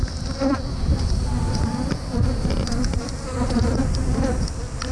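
Honeybees buzzing close around the camera, many short hums coming and going as they fly past, with scattered sharp ticks. Wind rumbles on the microphone underneath.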